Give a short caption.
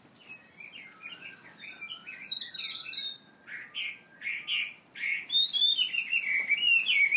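Several caged songbirds singing at once: varied whistled phrases that slide up and down in pitch, typical of a hwamei and a laughing thrush, mixed with stretches of fast trilled notes from canaries.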